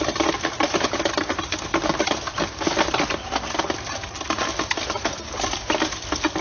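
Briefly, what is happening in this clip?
A group of Pekin ducklings pecking feed from a metal bowl: a dense, rapid pattering of bills tapping on the metal, with occasional high peeps.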